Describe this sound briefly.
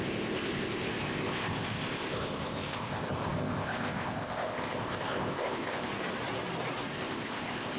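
Toy trains running on a model railroad layout: a steady, continuous rattle of wheels on the track.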